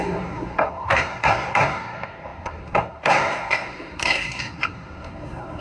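Irregular knocks and taps of a hand tool on sheet-metal body panels as a replacement rocker panel section is worked into place, a dozen or so over several seconds, some leaving a short metallic ring.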